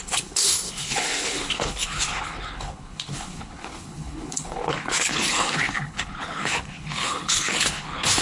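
Stiff bituminous sound-deadening sheet being handled and pressed around a plastic sewer pipe: rustling, crinkling and scraping, with scattered sharp clicks and taps.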